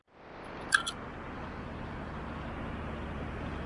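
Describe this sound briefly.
Steady low rumble of street and tram traffic at a tram stop as trams approach.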